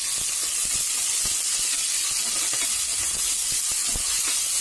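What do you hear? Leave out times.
Freshly added sliced onions and green chillies sizzling in hot oil and ghee in a pressure cooker pot, stirred with a wooden spatula. The spatula knocks against the pot now and then.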